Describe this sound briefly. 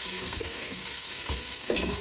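Onions sizzling as they fry in a large cooking pot.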